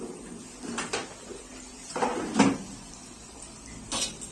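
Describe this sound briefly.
A spatula scraping and knocking against a cooking pan in short, irregular clatters, about six or seven of them, as a spiced onion-tomato masala with chilli, turmeric and coriander powder is stirred and fried in oil.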